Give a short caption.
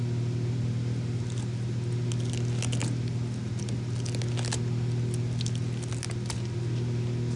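Cat chewing and rubbing its face on the plastic bristles of a wall-mounted cat self-grooming brush.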